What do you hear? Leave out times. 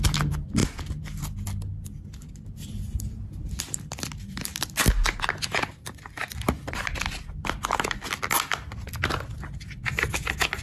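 A Kinder Joy egg being unwrapped by hand, in irregular bursts of tearing and crinkling. The wrapper is torn and crumpled, and the printed foil lid is peeled off the plastic half-shell.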